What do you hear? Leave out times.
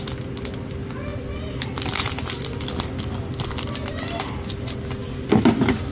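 Clear plastic bag crinkling and rustling as a trading card in a hard plastic holder is handled and slid into it: a run of small irregular crackles and clicks.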